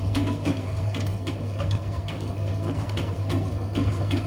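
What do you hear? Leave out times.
Hotpoint front-loading washing machine tumbling a sudsy load in the main wash of a 40 °C anti-stain programme. A steady motor hum runs under the wet sloshing and flopping of the clothes.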